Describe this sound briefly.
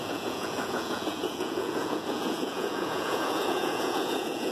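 Freight cars rolling past close by: a steady rumble and clatter of steel wheels on rail.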